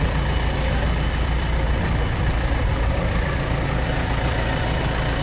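Backhoe loader's diesel engine idling, a steady low hum.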